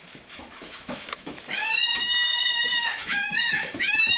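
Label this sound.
toy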